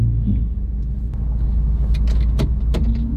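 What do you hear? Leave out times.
Ford Super Duty pickup's engine running, heard from inside the cab as the truck backs up.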